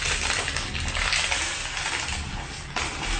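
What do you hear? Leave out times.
Loose plastic Lego pieces being handled and sorted.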